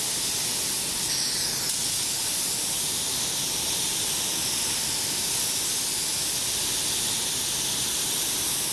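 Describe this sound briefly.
Compressed-air gravity-feed paint spray gun spraying, a steady loud hiss that wavers slightly as the gun sweeps back and forth.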